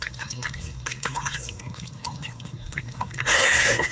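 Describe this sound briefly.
Water dripping and splashing in a small plastic paddling pool as a small dog paddles, in many short irregular splashes.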